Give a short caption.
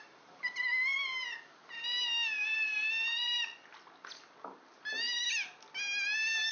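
A leopard's rough, breathy grunts, four or five short bursts.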